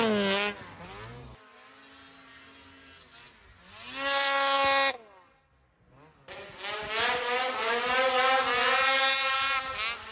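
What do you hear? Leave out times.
Snowmobile engines revving hard through deep powder, the pitch climbing and falling with the throttle over several passes.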